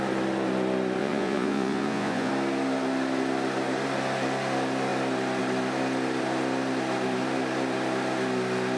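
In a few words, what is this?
motorcycle engine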